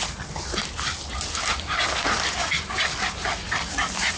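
A dog panting close by, a quick run of short breathy puffs, mixed with the rustle of plants being pushed through.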